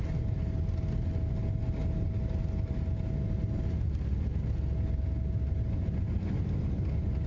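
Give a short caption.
Jet airliner's engines at takeoff thrust, heard from inside the cabin: a loud, steady roar with a deep rumble and a thin whine that drops in and out, through the takeoff roll and liftoff.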